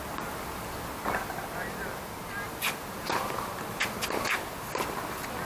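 Tennis balls popping off rackets and bouncing on a hard court: six or so sharp, irregular pops in the second half, the loudest about three seconds in, over faint distant voices.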